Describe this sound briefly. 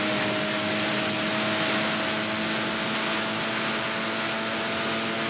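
Sports 2000 race car's four-cylinder engine at full throttle, rising in pitch through two quick upshifts.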